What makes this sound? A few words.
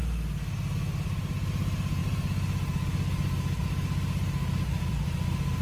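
motorcycle engine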